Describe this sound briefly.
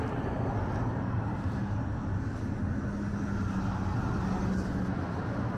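City street ambience.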